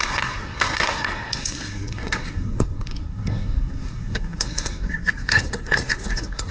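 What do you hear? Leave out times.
Hand tools clicking and clinking on metal as a bolt is driven home to fix a steering-wheel boss kit onto a car's steering column, in uneven runs of sharp clicks.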